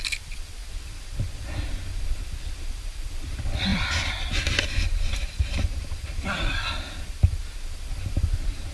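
A climber's two drawn-out effort grunts, about four and six and a half seconds in, over a constant low rumble on the microphone.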